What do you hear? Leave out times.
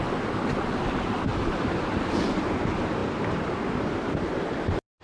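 Mountain stream rushing over rocks and small cascades, a steady wash of water.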